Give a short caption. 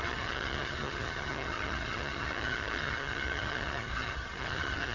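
Hero Impulse's single-cylinder engine running at low speed, faint and muffled, as the dirt bike picks its way slowly over a rocky trail.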